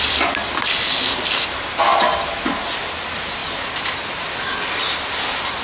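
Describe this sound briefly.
Metal satellite dish and its steel mast being handled and fitted together.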